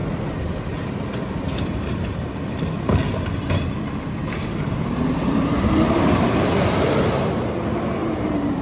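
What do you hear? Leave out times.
A Peterbilt 520 garbage truck's engine revs to drive the McNeilus Autoreach arm's hydraulics.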